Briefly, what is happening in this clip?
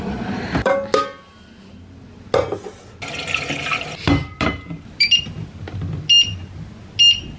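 Stainless steel cooking pot knocking and clanking as it is handled and set down.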